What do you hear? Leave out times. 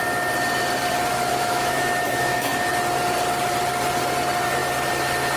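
Steady hum of running electric shop machinery with a constant mid-pitched whine and a fainter higher one.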